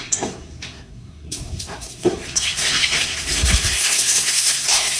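A young deer eating crunchy snack pieces out of a hand: a few separate clicks at first, then dense crackling crunching from about two seconds in.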